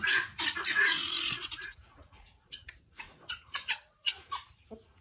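Lavender Orpington chickens making short clucks and scratching in the dirt. There is a louder stretch of rustling in the first two seconds, then only faint, scattered short sounds.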